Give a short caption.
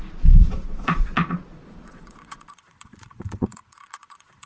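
Scattered metal clinks, taps and knocks as a bottle jack holding up the floor framing is released.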